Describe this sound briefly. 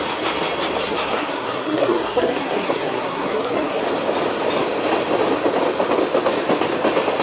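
Steel wheels of a CSX mixed freight train's cars rolling past on the rails, a steady rumble with fast clicking over the rail joints.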